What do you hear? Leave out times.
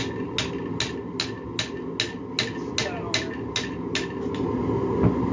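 Hand hammer striking a red-hot railroad spike clamped in a vise while it is forged into a knife.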